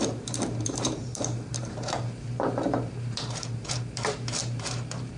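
Irregular light clicks and taps of long acrylic fingernails, a brass nut and a nut driver against the plastic housing and metal stud of a high-amp circuit breaker, with one sharper click about three-quarters of the way through. A steady low hum runs underneath.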